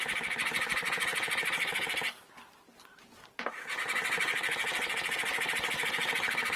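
Wood chisel held in a Veritas Mk2 honing guide, stroked rapidly back and forth on a wet 3000-grit Japanese water stone: the steel bevel rasping against the stone. Two spells of strokes, broken about two seconds in by a short pause that ends with a click, then stopping just before the end.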